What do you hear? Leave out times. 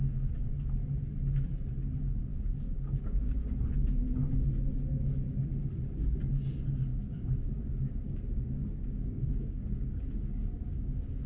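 Tram running along its track, heard from inside the car: a steady low rumble.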